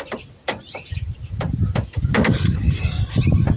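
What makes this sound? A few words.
ratchet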